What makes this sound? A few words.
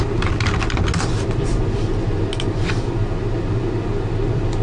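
keyboard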